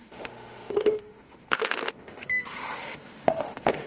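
illy capsule espresso machine at work: a buzzing pump for about a second, then a short high beep about two and a half seconds in, followed by a brief hiss.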